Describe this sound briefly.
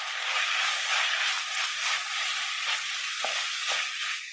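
Julienned vegetables sizzling in hot oil in a pan as a spatula stirs them through schezwan sauce and soy sauce.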